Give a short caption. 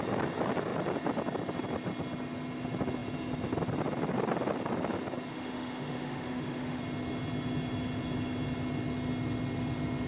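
Military helicopter in flight, its engines and rotor heard from inside the cabin: a continuous drone with a constant low hum.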